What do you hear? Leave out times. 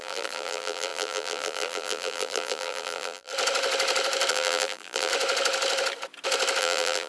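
Domestic electric sewing machine stitching fabric.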